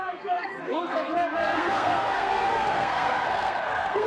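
Large crowd shouting and yelling excitedly, a few separate shouts at first, swelling into a sustained mass yell about two seconds in.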